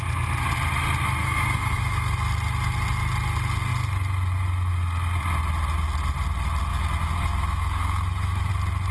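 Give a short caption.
Aprilia RSV 1000's 998 cc V-twin with aftermarket Arrow silencers running under way, recorded from an onboard camera.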